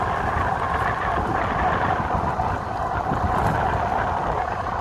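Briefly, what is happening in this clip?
Riding a bicycle along a paved path: wind rumbles steadily on the microphone and a continuous whine runs underneath.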